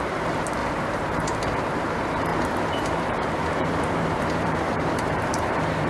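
Engine coolant trickling from an opened radiator drain valve in a thin stream onto the ground, a steady faint splatter with scattered light ticks.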